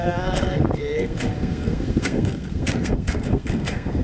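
Steady wind rumble on the microphone. A man's voice sounds for about the first second, then comes a run of sharp irregular clicks.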